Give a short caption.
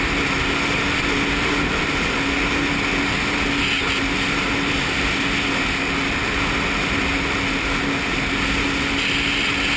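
Jet ski engine running steadily at cruising speed over a constant rush of wind and water.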